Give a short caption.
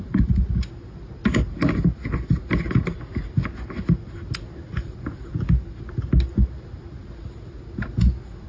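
Screwdriver driving the small screws that hold the front piece on a Byrna TCR launcher: faint, scattered clicks and ticks of the tool and the parts.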